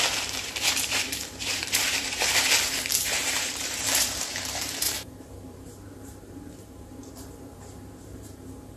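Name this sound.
crinkling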